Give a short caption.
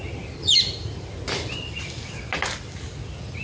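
Birds chirping faintly over a quiet background.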